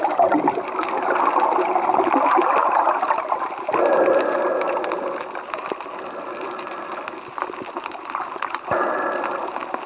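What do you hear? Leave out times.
Muffled underwater water noise picked up by a submerged camera: continuous gurgling and sloshing with many short clicks scattered through it.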